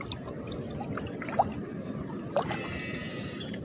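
Shallow estuary water sloshing and trickling around people wading knee-deep and handling a cast net, with two short sharp sounds about a second apart near the middle.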